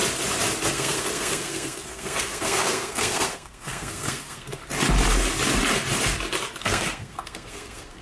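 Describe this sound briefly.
Plastic shopping bag and snack wrappers rustling and crinkling as groceries are unpacked on a counter, with a few dull thumps.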